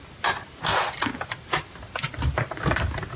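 Irregular plastic clicks and taps as the bezel is fitted and clipped onto a laptop's optical-bay hard drive caddy, with a few dull knocks of handling in the second half.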